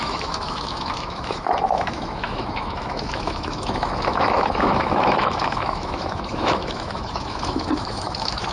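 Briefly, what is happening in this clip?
Spring water running through a plastic funnel into a plastic jug as it fills, with scattered knocks of the jugs and funnel being handled.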